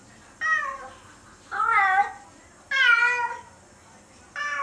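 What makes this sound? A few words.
cat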